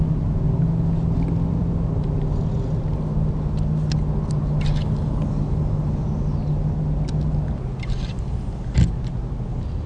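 A steady low motor hum that stops about seven and a half seconds in, with a few light clicks and one sharper knock near the end.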